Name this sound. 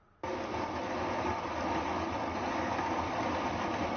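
bandsaw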